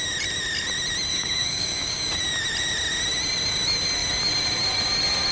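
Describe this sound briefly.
Kettle coming to the boil, heard as a high, steady whistling whine that slowly gets louder.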